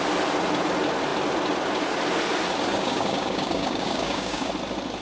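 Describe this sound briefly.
Steady rush of sea waves and water, with no distinct individual strikes.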